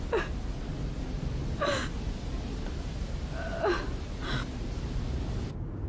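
A woman crying quietly: four short, catching sobs that fall in pitch, spaced a second or two apart.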